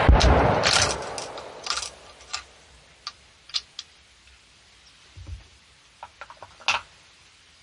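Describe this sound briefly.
A single shot from a .22-250 rifle.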